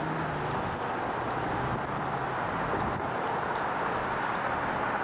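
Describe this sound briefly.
Ford Mustang's 4.0-litre V6 heard from inside the car while driving: a low engine hum.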